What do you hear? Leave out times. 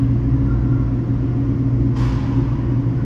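Steady low machine hum.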